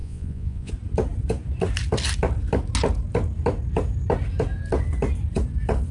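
Knife chopping food on a cutting board in a steady run of quick strokes, about four a second.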